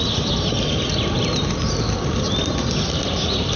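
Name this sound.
plastic bag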